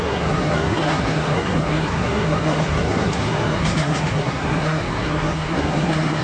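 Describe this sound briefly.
High-speed electric train running at speed: a steady rumble of wheels on rails with some clickety-clack.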